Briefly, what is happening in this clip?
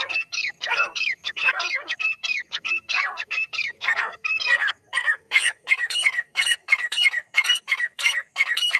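Grey francolins calling.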